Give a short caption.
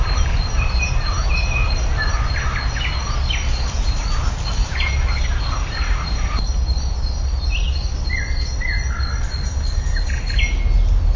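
Songbirds chirping and calling, with many short whistles and trills.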